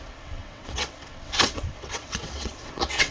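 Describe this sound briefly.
Cardboard box being handled and its top flap pulled open.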